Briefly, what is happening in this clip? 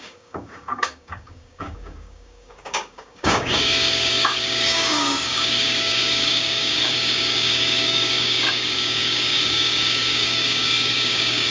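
A few knocks of wood being handled on a table saw.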